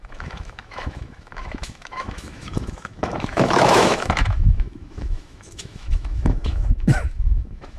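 Footsteps and scuffs on stone pavers, with a loud rattling crash about halfway through as a bundle of surplus automotive wiring harness is dumped into a plastic storage bin.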